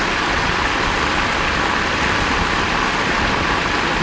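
Steady rushing of water jetting from a pipe across the floor of a drained pool, an even hiss without pause.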